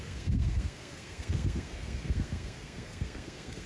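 Wind buffeting the microphone in low, irregular rumbling gusts, the strongest about half a second in.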